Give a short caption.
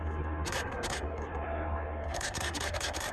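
Canon EOS 700D DSLR shutter and mirror clicking in short bursts of frames.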